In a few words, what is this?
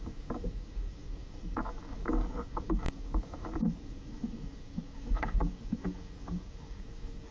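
barn owl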